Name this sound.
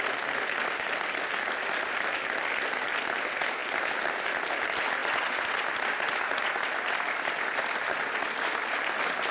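audience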